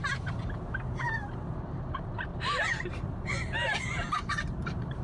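Women laughing hard in short cackling bursts, loudest in the middle, over the steady low rumble of a car on the road heard from inside the cabin.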